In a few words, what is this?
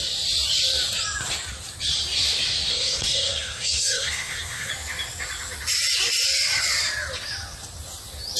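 fruit bats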